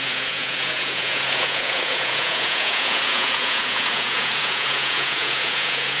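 Model railroad train of empty ore cars rolling past close by: a steady rushing rattle of many small metal wheels on the track, with a low steady hum that stops about six seconds in.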